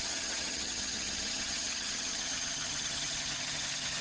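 Hilti SID 4-22 brushless cordless impact driver running steadily in reverse, hammering a long TimberLOK screw back out of a block of wood.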